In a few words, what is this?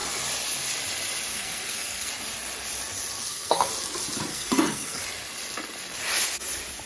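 frying vegetables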